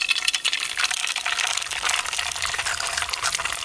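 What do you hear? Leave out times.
Eggs frying in hot oil in a frying pan.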